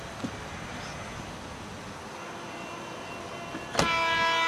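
CB&Q E5 diesel locomotive's air horn sounding for the grade crossing as the train approaches. One blast cuts off at the start, and the horn sounds again about four seconds in, a steady chord of several tones that holds.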